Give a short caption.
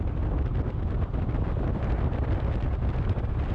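Wind buffeting the microphone of a helmet-mounted camera on a moving motorcycle: a loud, steady rumble.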